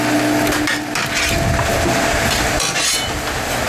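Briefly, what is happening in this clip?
Conveyor machinery running with a steady hum, with a few scattered sharp metallic clinks and knocks.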